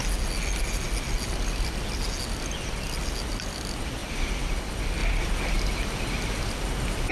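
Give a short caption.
Spinning reel being cranked, a faint fine ticking whir from the reel gears as line is retrieved.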